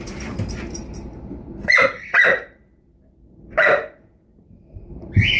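Lab–pit bull mix puppy barking at a kitchen drawer: three loud barks about a third of the way in, after faint shuffling, then a shorter, higher yelp near the end.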